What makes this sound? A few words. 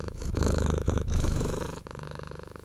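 cat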